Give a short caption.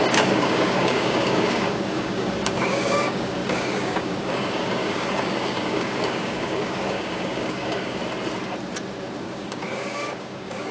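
Electric cigarette-filling machine running through repeated fill cycles.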